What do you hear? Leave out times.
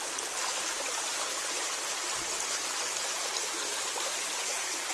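Shallow stream flowing and rippling over rocks, a steady even rush of water.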